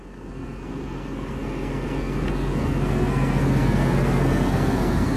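Coach bus engine idling: a steady low hum that grows steadily louder as the microphone nears it, with a brief thump shortly after the start, cutting off suddenly near the end.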